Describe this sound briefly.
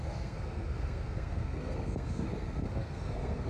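River cruise boat under way: a steady low rumble of its engine mixed with water rushing along the hull and wind buffeting the microphone.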